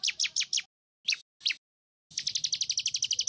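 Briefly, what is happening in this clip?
Common tailorbird calling.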